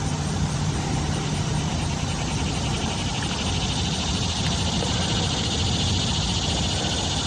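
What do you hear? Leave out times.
Steady low rumble of a distant motor.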